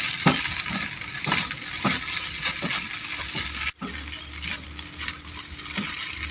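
Fried rice sizzling in a non-stick wok while a spatula stirs and scrapes through it, in short strokes about twice a second. The sound cuts out briefly about four seconds in.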